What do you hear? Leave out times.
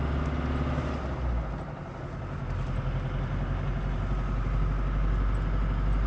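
Car engine and road noise heard from inside the cabin while driving, a steady low drone.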